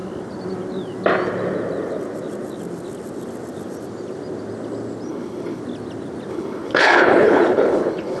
Bere Regis, UK - Yellowhammer and shotguns
I went to check out this site as I had been told it had a good Nightjar population. I was greeted by a Marsh Harrier and a lovely male Yellowhammer. The recording also has a Skylark and Linnet in the background. Recorded on my Sony M10 placed directly in a parabolic reflector using the internal mics.